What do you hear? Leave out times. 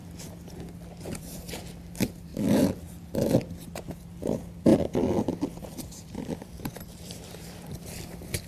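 Heavy-duty industrial-grade zipper on a BedRug Impact bed liner being pulled along in short, irregular bursts, mixed with the scraping and rustling of the stiff liner pieces being handled. A faint steady hum runs underneath.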